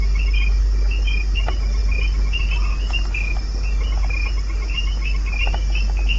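Night-time rainforest ambience: many short, high chirps repeating unevenly over a steady insect hiss, with a low steady hum beneath.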